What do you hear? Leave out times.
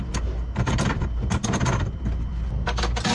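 Sped-up work sounds from stripping a golf cart: fast, irregular clicks, knocks and rattles of parts and tools being handled, with a few louder short bursts, over a steady low hum.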